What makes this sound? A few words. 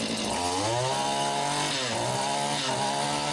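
string trimmer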